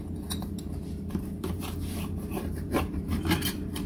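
Kitchen knife cutting through baked pizza crust, its blade scraping and clicking against the perforated metal pizza pan in short, irregular strokes. A steady low hum runs underneath.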